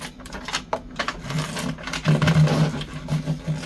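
Wrapping paper and a cardboard box being handled: scattered crinkles and rustles, busier and louder from about halfway through, over a low steady hum.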